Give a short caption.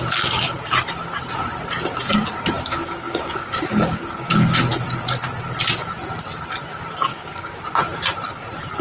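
Close-up eating sounds: chewing, with scattered sharp clicks and crunches from fried papad and potato chips and fingers working rice on a steel plate, over a faint steady high-pitched tone.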